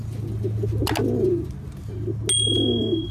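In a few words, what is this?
pigeon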